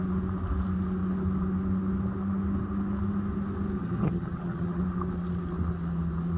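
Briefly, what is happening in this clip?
Electric scooter ridden on wet asphalt.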